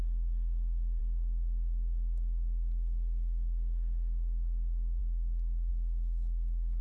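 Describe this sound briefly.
Car-audio subwoofer system inside a truck cab playing a steady 42 Hz test tone very loud, about 117.7 dB on an SPL meter.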